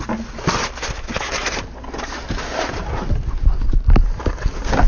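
Packaging being handled: rustling and scattered clicks, then several dull thumps about three seconds in as a cardboard box is picked up and moved.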